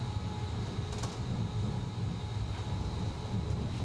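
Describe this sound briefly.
Tram gathering speed.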